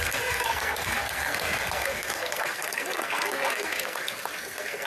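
Audience applauding after a folk dance, the clapping thinning out and fading, with voices talking in the crowd.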